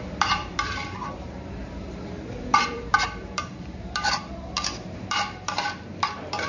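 A utensil clinking against a metal bowl about a dozen times at an irregular pace, each clink ringing briefly, over a steady low kitchen hum.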